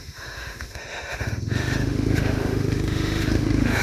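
Honda XRM 125 motorcycle's single-cylinder four-stroke engine running on a dirt trail. Its sound comes up sharply about one and a half seconds in, then runs steadily.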